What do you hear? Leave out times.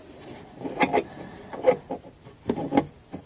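Small metal clicks and scrapes of a washer and nut being fitted by hand onto a faucet's threaded mounting rod under a sink.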